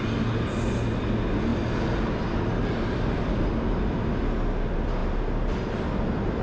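New York City subway train running through an underground station: a loud, steady rolling noise of wheels on rail, with a low hum from the train fading out about a second in.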